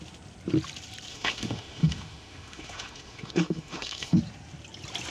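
Water trickling and dripping off a wet China duari trap net as it is handled in a wooden boat, with a handful of short splashes and taps at irregular moments.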